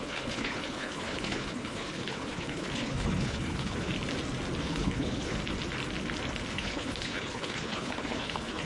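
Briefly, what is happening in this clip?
Steady heavy rain pouring off a roof, with thunder rumbling.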